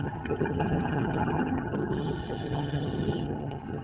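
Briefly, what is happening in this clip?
Scuba regulator breathing underwater.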